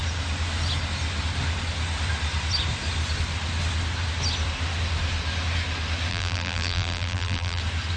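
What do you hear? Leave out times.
Train running.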